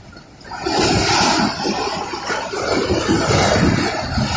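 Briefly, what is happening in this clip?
Ocean surf.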